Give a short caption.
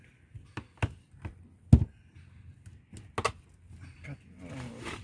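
Knife chopping a kingfish (seer fish) into steaks on a hard floor: a series of sharp, separate knocks and cracks.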